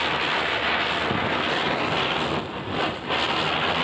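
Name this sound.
ground spinner firework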